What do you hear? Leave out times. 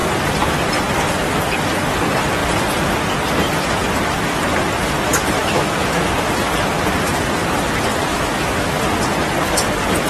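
Steady rain falling.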